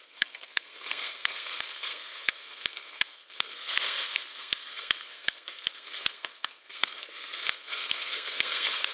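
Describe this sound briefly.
Fire steel from Atelier Brise Vercors struck again and again down a hand-held flint.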